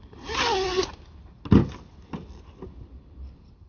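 A zip being pulled apart along the end strips of a flexible solar awning kit: one quick rasp with a wavering pitch. A soft thump follows a little under two seconds in, with a couple of light taps.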